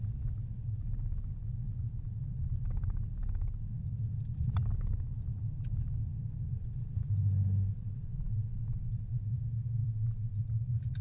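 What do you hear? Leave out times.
Car driving on a paved road, heard from inside the cabin: a steady low rumble of engine and tyre noise.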